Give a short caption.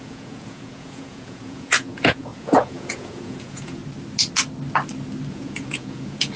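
Stampin' Blends alcohol markers being handled.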